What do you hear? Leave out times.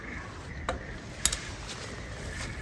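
Hand tools clicking and clinking against the metal parts of an engine as bolts and nuts are worked: irregular sharp metallic clicks in two spells.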